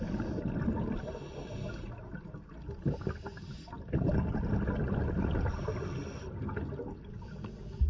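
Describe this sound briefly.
Scuba diver breathing through a regulator underwater.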